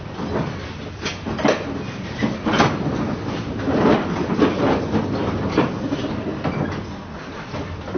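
A 7½-inch-gauge live steam locomotive, fire out and boiler at zero pressure, being moved on its track, giving irregular metallic clanks and knocks of wheels on rail. The loudest knock comes about two and a half seconds in.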